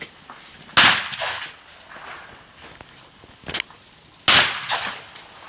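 Two shotgun shots at clay targets, about three and a half seconds apart, each a sharp bang with a short echoing tail.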